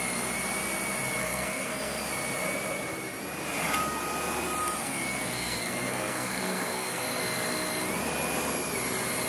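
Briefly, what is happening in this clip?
Dyson cordless stick vacuum running on thick carpet, a steady high motor whine that wavers slightly in pitch as it works, with a few brief sharp ticks.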